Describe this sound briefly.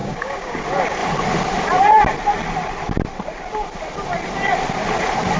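Whitewater rushing and gurgling around a kayak, with paddle strokes splashing through it and a few sharp knocks.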